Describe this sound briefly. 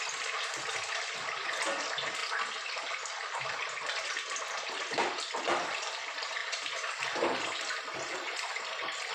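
Fish cake pieces sizzling as they fry in hot oil in a frying pan, a steady crackling hiss with a few sharp taps and scrapes of a spatula.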